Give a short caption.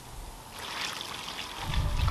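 Hot water poured from a metal pot onto the frozen soil of a garden planter to thaw it, trickling and splashing, with two short breaks.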